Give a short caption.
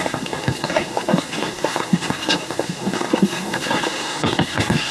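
Wooden spoon stirring in a clay pot.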